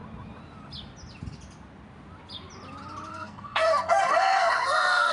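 A rooster crowing once: a loud call of about two seconds that wavers in pitch, starting about two-thirds of the way in.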